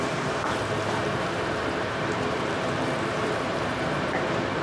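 Cooked chickpeas in a tomato, onion and green pepper sofrito sizzling steadily in a hot frying pan as a wooden spoon stirs them. Two light clicks of the spoon against the pan, one under a second in and one near the end.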